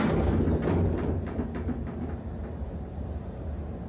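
Elevator car arriving and its doors opening: a loud clunk and rattle, then a run of lighter clicks and knocks over the next couple of seconds. A thin, high, steady whine sets in about a second in.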